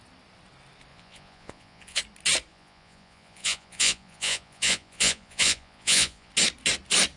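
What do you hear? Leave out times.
Cordless drill with a 19 mm hole saw cutting through a camper van wall panel.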